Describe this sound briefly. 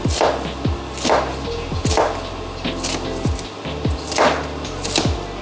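Kitchen knife chopping an onion on a cutting board.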